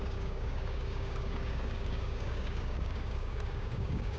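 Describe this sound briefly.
1993 Massey Ferguson 3060's 4.1-litre four-cylinder diesel engine running steadily under load, pulling a four-furrow plough through the soil. A steady whine sits over the engine, and wind buffets the microphone.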